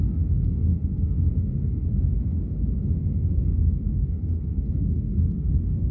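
Steady low rumble of a jet airliner's engines and rushing air, heard inside the passenger cabin during descent.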